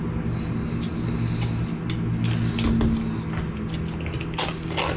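Light clicks and crinkles from handling a small ice cream cup and picking at its lid, with a couple of sharper taps near the end, over a steady low hum.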